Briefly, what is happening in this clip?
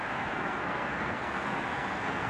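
Steady noise of heavy expressway traffic, with a CTA Blue Line rapid-transit train running along the rails beside it.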